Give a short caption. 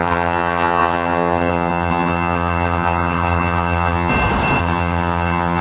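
Railroad crossing warning signal ringing steadily while the gates stay down with no train at the crossing, a sign of the crossing malfunctioning.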